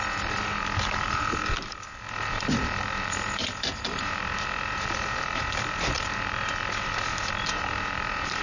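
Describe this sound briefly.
Steady hum of a small electric motor with several high steady tones, under scattered sharp clicks and knocks as a bass is worked off a lure's treble hooks.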